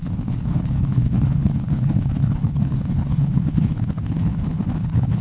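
Car driving along a road, heard from inside the cabin: a steady low rumble of engine and road noise with a faint hum.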